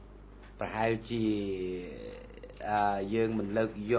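Speech: a man talking, starting about a second in, with drawn-out vowels, over a steady low hum.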